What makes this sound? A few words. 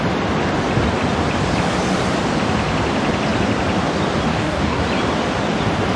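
river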